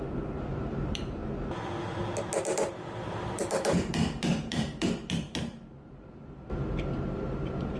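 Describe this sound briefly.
Hammer tapping on the steel case of an old lock.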